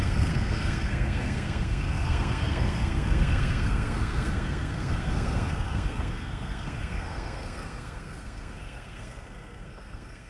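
Low rumble of a passing motor vehicle, fading steadily away over several seconds.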